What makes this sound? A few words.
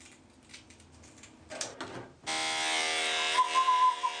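hair clipper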